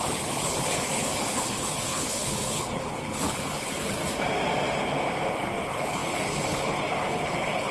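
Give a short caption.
Automatic glue-lamination toilet paper and kitchen towel production line running: a steady, loud machine noise.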